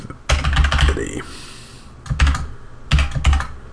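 Computer keyboard typing: scattered keystrokes in small clusters, with a sparser gap of about a second near the middle.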